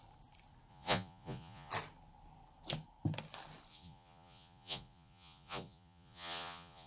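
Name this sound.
slime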